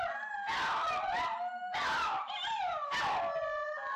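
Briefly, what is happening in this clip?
Several basenjis howling together in high, wavering screeches, their voices overlapping.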